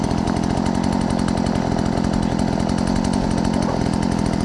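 Chainsaw engine running at a steady speed, cutting into lake ice.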